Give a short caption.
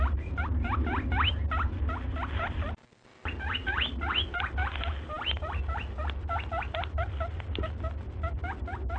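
Looped background audio.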